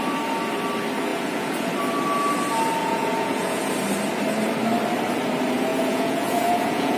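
Electric commuter train, a used former-Japanese unit, getting under way. The motor drive gives a few short steady tones that step upward at the start, then a tone that slowly rises in pitch as the train gathers speed. Under it runs a steady rushing noise.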